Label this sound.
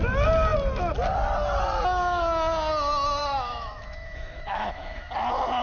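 man screaming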